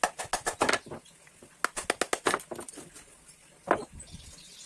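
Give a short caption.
Hammer striking the wooden legs and rungs of an old stool to knock the joints apart.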